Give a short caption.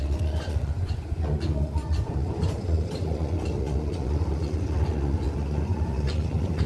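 Freight train of container flatcars rolling slowly away from a stop: a steady low rumble that slowly grows louder, with scattered clicks and clanks from the wheels and couplings.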